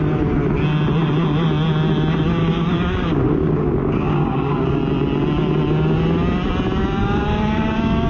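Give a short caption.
Racing kart engine at full throttle around the track. Its pitch climbs steadily along each straight.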